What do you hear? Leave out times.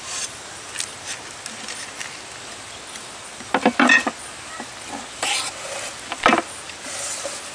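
Sporadic light clicks, taps and knocks of cooking work, as of utensils and ingredients being handled, with a few sharper knocks. A faint steady high insect drone sits underneath.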